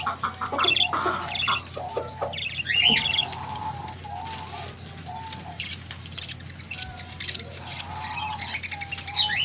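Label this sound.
birds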